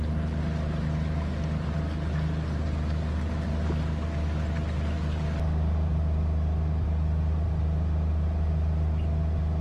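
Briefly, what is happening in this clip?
Boat engine running steadily at cruising speed, heard from aboard as a low, even drone over the rush of water.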